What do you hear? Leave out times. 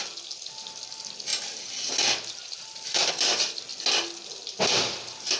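Metal kitchen utensils and dishes clattering: about a dozen short clinks and scrapes at irregular intervals, with one louder, ringing clink late on.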